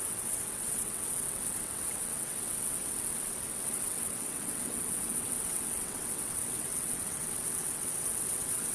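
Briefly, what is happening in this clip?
Crickets chirping steadily at night, a continuous high-pitched trill.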